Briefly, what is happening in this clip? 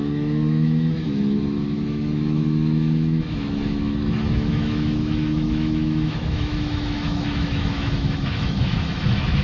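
Beta RR 125's single-cylinder four-stroke engine, its exhaust open with the dB killer removed, pulling hard through the gears.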